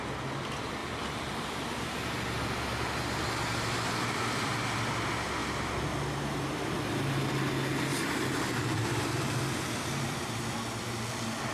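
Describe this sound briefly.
Road traffic on a wet street.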